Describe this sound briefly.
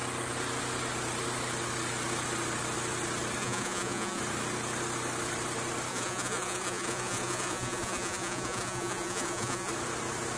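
Engine of a Wood-Mizer LT28 portable band sawmill running steadily at an even pitch.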